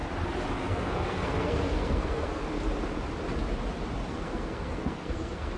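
Steady rush of running water from a small cascade.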